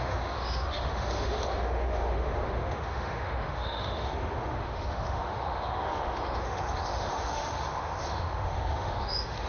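Small birds chirping and twittering, with a short trill about three and a half seconds in, over a steady outdoor rushing noise and low rumble.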